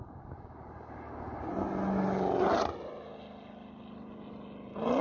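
Dodge Charger Hellcat's supercharged 6.2-litre Hemi V8, straight through catless mid-pipes with the mufflers deleted, driving past hard: the exhaust grows louder as the car approaches, then drops off sharply a little before halfway. A short loud burst of exhaust comes near the end.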